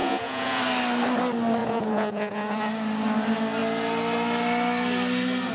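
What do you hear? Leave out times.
Opel rally car engines at full throttle, revving up and dropping through gear changes over and over as the cars drive hard through a stage.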